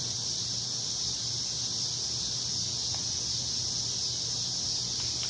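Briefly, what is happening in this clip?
A steady, high insect chorus drones without a break, over a low steady hum, with a few sharp clicks.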